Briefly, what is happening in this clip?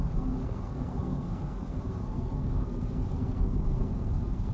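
Steady road and engine rumble of a car driving, heard from inside the cabin, with a faint steady hum.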